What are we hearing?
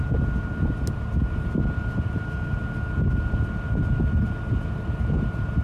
Sound effects > Vehicles
Chappy Ferry Ride
The Chappy Ferry taking passengers and vehicles across the bay from Edgartown on Martha's Vineyard over to Chappaquidick island. The same (or similar) ferry that is seen in the classic 1975 film "Jaws".
island, motor